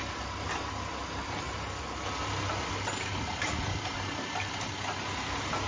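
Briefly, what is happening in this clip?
Double-head automatic elastic band joining machine running: a steady mechanical hum with scattered short clicks from its JUKI sewing heads and pneumatic feed cylinders.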